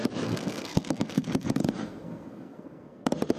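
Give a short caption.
Hallmark Fireworks' Game On firework barrage firing.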